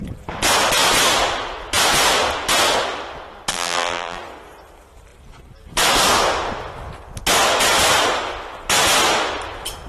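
Seven handgun shots fired at an uneven pace, each followed by a long echo that dies away. Three come quickly one after another in the first half, and after a pause of about two seconds three more follow at slower intervals.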